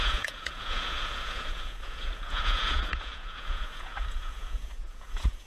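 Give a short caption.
2014 Pivot Mach 5.7 mountain bike riding a dirt singletrack, heard from a bike-mounted camera: wind buffeting and low rumble from the bumps, with sharp clicks and rattles.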